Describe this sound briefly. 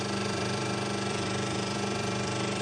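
Tinius Olsen universal testing machine running with a steady hum of several fixed pitches while it compresses a block of wood along the grain.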